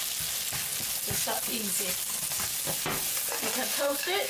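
Spice-bag ingredients sizzling in a shallow layer of oil in a non-stick wok while being stirred and tossed, with a steady sizzling hiss and repeated scraping strokes of the utensil.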